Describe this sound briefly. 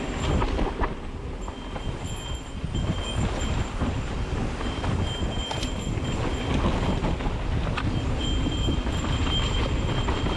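Evil Wreckoning LS mountain bike riding down a dirt singletrack trail: tyres rumbling and rattling over dirt and rocks, with wind noise on the microphone. A thin, high-pitched freehub buzz comes and goes as the rider alternately coasts and pedals.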